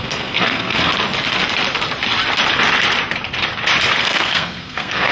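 Sterile pack wrapper being unfolded by hand on the back table: an irregular crinkling rustle with small crackles, a few louder ones about three and a half and five seconds in.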